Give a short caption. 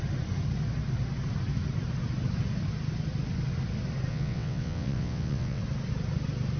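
Steady low outdoor rumble with no distinct event in it.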